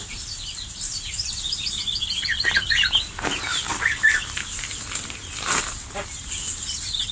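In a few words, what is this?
chicks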